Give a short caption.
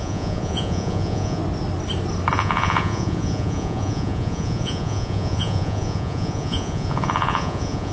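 A woodpecker drumming on a dead tree trunk.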